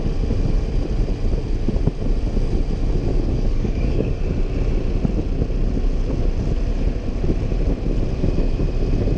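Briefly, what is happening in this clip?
Motorcycle riding at road speed: steady engine noise mixed with wind noise on the camera microphone.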